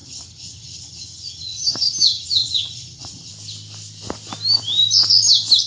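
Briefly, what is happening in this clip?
Wild double-collared seedeater (coleiro) singing.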